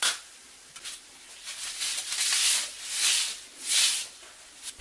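A sharp knock right at the start, then a folded paper towel rubbed over a glazed ceramic plate, wiping oil across it in three or four swishing strokes.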